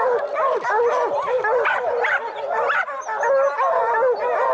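A pack of bear hounds baying and barking at a treed bear, many voices overlapping without a break. This is tree barking: the sign that the hounds have the bear up a tree.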